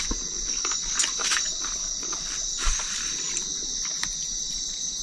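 Night-time insect chorus: a steady high-pitched trilling in two pitches, with scattered small clicks and taps over it.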